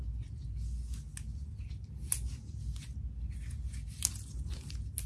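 Hands handling a thin black fabric glove and rubbing together, a soft rustle with a few sharp clicks, the loudest a little before the end, over a steady low hum.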